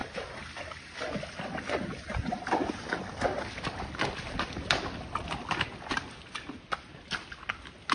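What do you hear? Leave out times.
Horses walking through a shallow, stony creek: hooves splashing and knocking on wet gravel in a steady, uneven run of short splashes and clops.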